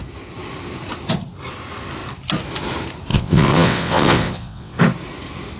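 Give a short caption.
Irregular clicks, taps and light scraping of plastic and metal as the circuit board of an opened Milwaukee M18 battery pack is desoldered and pulled off.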